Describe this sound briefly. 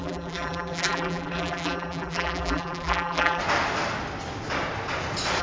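Metal factory ambience.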